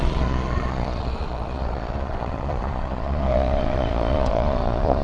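KTM 390 Adventure's single-cylinder engine running at low speed under a steady rumble of wind and road noise, with another vehicle passing close by.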